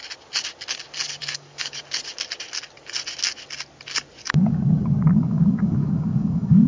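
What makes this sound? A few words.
water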